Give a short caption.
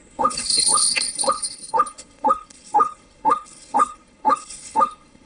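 White-breasted waterhen calls.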